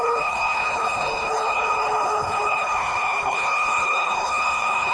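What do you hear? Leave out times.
Several fire truck sirens sounding together in a steady wail, one slowly falling in pitch.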